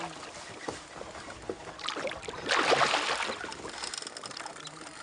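A big hooked pike thrashing at the surface beside the boat, splashing and churning the water, with a louder surge of splashing about two and a half seconds in.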